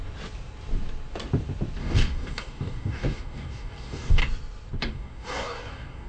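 Scattered knocks, thuds and rubs of a person settling in at a desk: footsteps, an office chair moved and sat in, and headphones handled and put on. The loudest thump comes about four seconds in, followed by a short rustle.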